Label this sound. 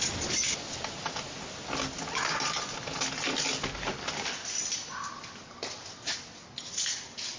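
keys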